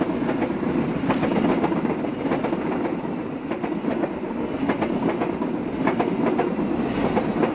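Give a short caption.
CC 201 diesel-electric locomotive hauling a passenger train approaches with a rising engine rumble and gives a short horn blast.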